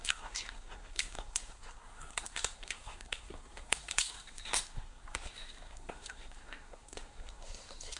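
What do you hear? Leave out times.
Cooked mantis shrimp shells being cracked, peeled and bitten, with chewing: a run of sharp, irregular crackles and crunches.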